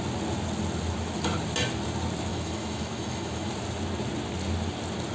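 Okra stir-fry sizzling in a kadhai as a spatula stirs it; the okra is fully cooked and dry. A couple of clinks of the spatula against the pan come a little under two seconds in.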